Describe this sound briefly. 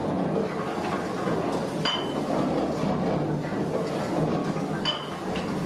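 Large gear wheels of a grinding mill's drive turning and meshing: a steady mechanical clatter and rumble.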